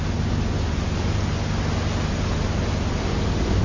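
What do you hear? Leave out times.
A fishing boat running at speed: a steady rush of wind and churning wake over a constant low engine drone.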